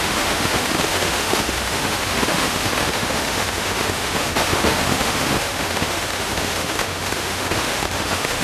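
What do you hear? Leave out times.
Steady static hiss with a low hum underneath and a few faint crackles.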